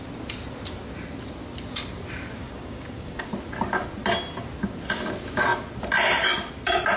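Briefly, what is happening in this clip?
Chef's knife cutting and knocking on a wooden cutting board as a lemongrass stalk is trimmed and its tough outer layers are peeled off: scattered sharp knocks in small clusters, with quieter stretches between.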